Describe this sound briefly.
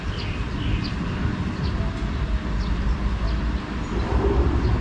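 Golf balls being struck at a driving range: a few sharp cracks of club heads hitting balls in the neighbouring bays.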